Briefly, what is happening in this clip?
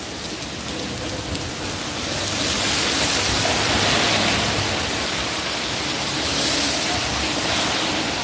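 Steady rain falling on a wet city street, an even hiss of drops on pavement.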